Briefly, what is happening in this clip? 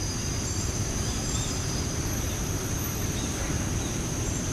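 Steady high-pitched insect drone in the trees, with short high chirps coming and going above it over a low background rumble.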